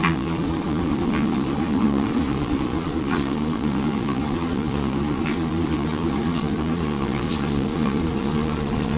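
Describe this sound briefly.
LG WM3400CW front-load washer spinning its drum fast in an intermittent spin.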